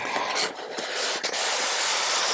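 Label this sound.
cardboard box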